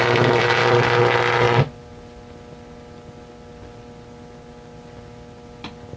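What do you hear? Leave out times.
High-voltage arc of a homemade Jacob's ladder buzzing loudly with a crackling hiss.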